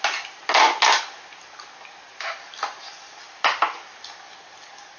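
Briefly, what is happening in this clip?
White plastic fork scraping and clicking against a clear plastic container while scooping up cake.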